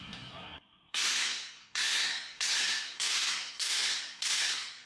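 Cam bearing tool's driver bar being struck, seven sharp metallic blows about two-thirds of a second apart, each ringing briefly and dying away. A camshaft bearing is being knocked out of an LS V8 engine block.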